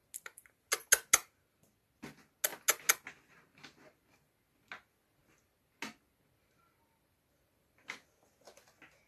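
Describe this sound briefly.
Irregular sharp clicks and taps.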